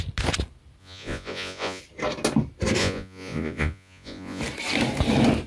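The key lock on a Fire-Lite MS-2 fire alarm control panel's metal cabinet door clicks sharply several times as the key is worked. About four seconds in comes a longer stretch of rubbing and scraping as the door is swung open.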